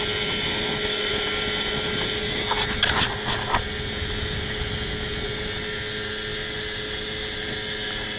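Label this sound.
outboard motor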